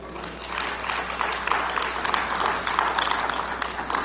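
Congregation applauding: many hands clapping, swelling over the first second and then holding steady.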